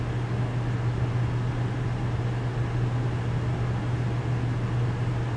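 Steady low hum with faint hiss underneath: quiet room tone.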